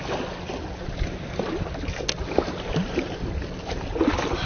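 Wind rumbling on the microphone over small waves washing against a concrete sea wall, with a single sharp click about halfway through.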